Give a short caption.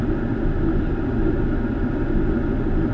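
Steady cockpit noise of a Boeing 737 taxiing with its engines running.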